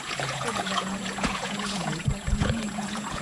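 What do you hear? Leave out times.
Shallow water trickling along a concrete irrigation ditch, with small splashes as someone stands in it washing her legs by hand.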